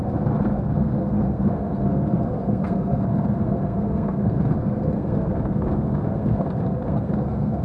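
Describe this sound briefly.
Supermarine Spitfire's V12 piston engine running at low power while the aircraft taxis, heard from the cockpit as a steady drone.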